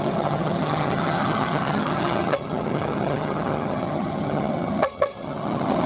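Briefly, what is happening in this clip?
Road traffic passing close by: motorcycle, light truck and bus engines running, with a vehicle horn honking.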